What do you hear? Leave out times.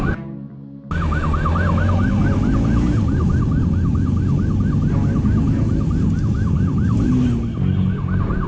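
Police motorcycle siren yelping in a fast up-and-down warble over the steady engine and wind noise of the pursuing motorcycle.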